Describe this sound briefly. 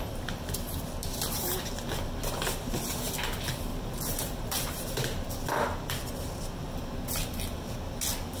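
Scissors snipping paper to cut out paper hearts: a run of short, crisp snips at irregular intervals.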